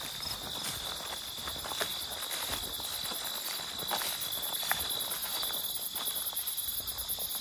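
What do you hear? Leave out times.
Crickets trilling in a steady, high, unbroken chorus.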